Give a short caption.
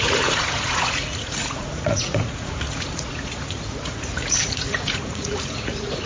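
Water splashing, trickling and dripping as raw chicken is washed by hand in a metal basin of water.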